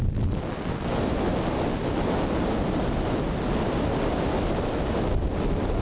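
Steady wind noise buffeting the microphone of a camera moving along a road, heaviest in the low end and with no break.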